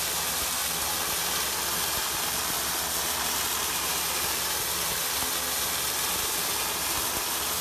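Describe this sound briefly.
Handheld ultra-high-pressure water-jet lance at 20,000 psi scarifying a concrete bridge deck: a loud, steady hiss of the jet cutting into the concrete, with a steady low hum underneath.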